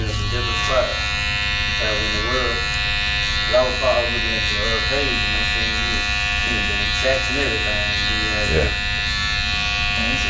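Electric hair clippers running at the chair: a steady, unbroken buzzing hum with many overtones, during a haircut.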